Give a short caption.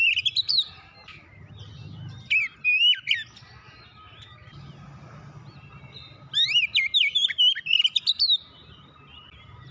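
Oriental magpie-robin (kacer) singing.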